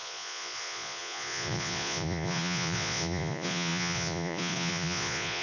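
Hyundai i10's four-cylinder Kappa petrol engine, just started on new spark plugs, running at idle and then revved three times in quick succession from about two seconds in. Each rev rises and falls back toward idle.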